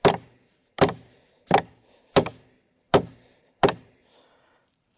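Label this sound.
hammer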